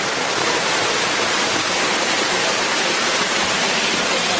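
Mountain runoff pouring over a concrete drop into a drainage pit: a loud, steady rush of falling water, the channel running full after heavy rain.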